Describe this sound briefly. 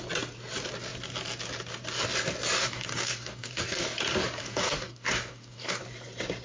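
Hands packing a vinyl Funko Pop figure back into its clear plastic insert and cardboard box: irregular clicks, taps and rustles of plastic and card.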